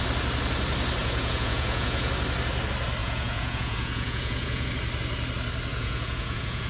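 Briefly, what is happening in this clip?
Car engine running steadily with a low, even rumble.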